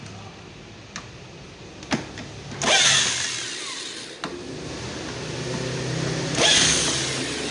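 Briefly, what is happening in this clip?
Corded electric drill used as a screwdriver on the plastic evaporator housing of a Kia Picanto, whirring in short runs as screws are driven out, with sharp knocks and rattles of the plastic housing between runs.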